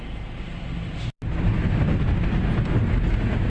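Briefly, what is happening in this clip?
Steady low engine and road rumble heard inside a moving van's cabin.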